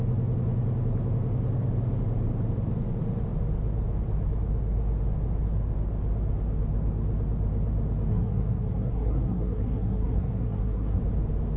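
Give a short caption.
Scania P410 truck's diesel engine running steadily on the road, heard from inside the cab as a continuous drone.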